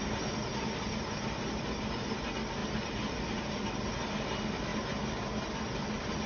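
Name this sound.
lathe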